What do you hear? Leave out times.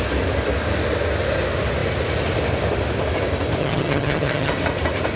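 CN freight train rolling past on the rails, a steady, even rumble.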